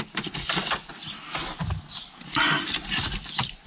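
Scattered clicks and rustles of a car's dashboard wiring loom being handled, as the tape wrapping is pulled off the loom to free the wires.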